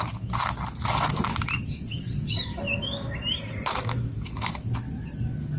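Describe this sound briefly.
A few short crunches and scrapes of hard banana seeds being set into a crumbly growing medium by hand. Birds chirp in the background.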